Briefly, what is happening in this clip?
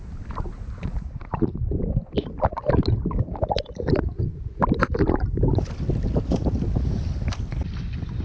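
Wind buffeting the microphone in a low, constant rumble, with choppy sea water slapping and splashing against a kayak in many short, irregular knocks.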